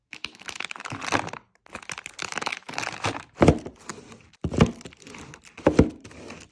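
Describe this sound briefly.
Plastic and foil sweet packaging crinkling as packs are handled.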